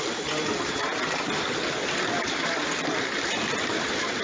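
Steady running noise of an automatic bottling line for granular tea: a continuous hiss with many small clicks and knocks from the jar-handling and capping machinery.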